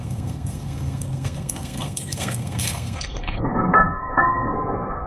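A dog, with light clicks and jingles over a low steady hum. About three and a half seconds in, the sound switches abruptly to a duller recording that carries a few short high tones.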